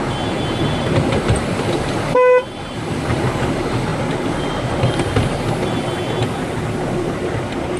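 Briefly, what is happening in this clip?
Ride-on miniature garden-railway train running along the track, its wheels rumbling steadily on the rails.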